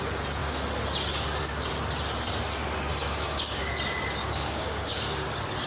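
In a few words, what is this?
bird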